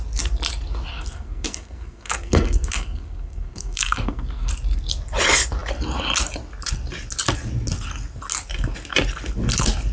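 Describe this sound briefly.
A person chewing a mouthful of chicken liver and gizzard curry with paratha close to the microphone.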